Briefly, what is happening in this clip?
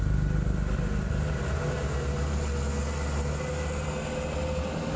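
Heavy trucks loaded with sugarcane passing close by on a steep climb, their diesel engines running under load with the hiss of tyres on the road.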